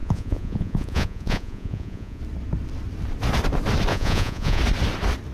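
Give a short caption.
A beagle gnawing a chew bone.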